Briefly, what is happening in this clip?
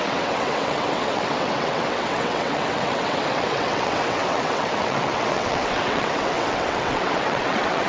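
The McKenzie River's whitewater rapids rushing close at hand, a steady, even noise of fast-moving water over rocks.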